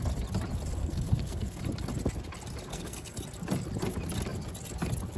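Golf cart driving across a grassy field: a steady low rumble of the cart rolling over the ground, with wind buffeting the microphone.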